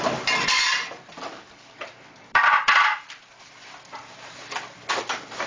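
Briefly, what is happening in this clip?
Office chair parts being unpacked by hand: hard plastic and metal pieces clattering and knocking against each other and the floor.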